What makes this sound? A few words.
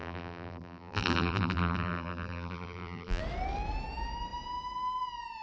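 explosion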